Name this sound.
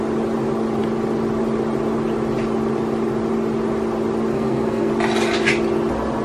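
machine hum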